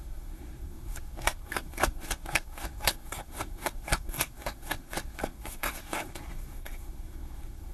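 A deck of tarot cards being shuffled by hand: a quick run of crisp card slaps, about four a second, starting about half a second in and stopping a little before the end.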